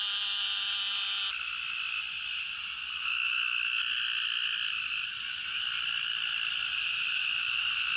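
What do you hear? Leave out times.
Eastern narrow-mouthed toad calling.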